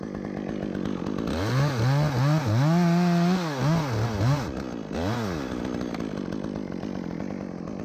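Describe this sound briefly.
Chainsaw running, throttled up in three bursts with the pitch rising and falling each time, and running more steadily in between.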